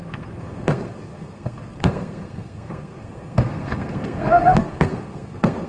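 Aerial firework shells bursting overhead: about eight sharp bangs at uneven intervals, the loudest about four and a half seconds in.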